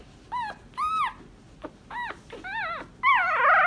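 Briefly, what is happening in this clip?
Newborn Staffordshire Bull Terrier puppies squeaking and whimpering in short, high, arched squeaks.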